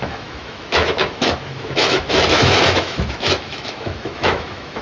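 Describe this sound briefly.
A puppy moving about among wooden and fabric obstacles: a run of sharp clicks and knocks.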